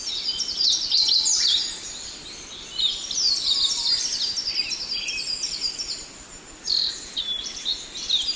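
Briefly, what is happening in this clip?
Small birds chirping and twittering in repeated busy bursts of high, quick notes with sharp downward-sweeping calls.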